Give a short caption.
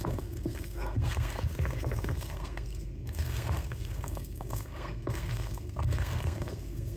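Spatula stirring a dressed pasta salad in a clear plastic bowl: soft wet squishing and scraping, broken by irregular short knocks.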